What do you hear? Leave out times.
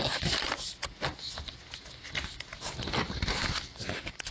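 Camera and tripod handling noise: irregular clicks, knocks, scrapes and rustles as the camera is moved about and set up on a tripod.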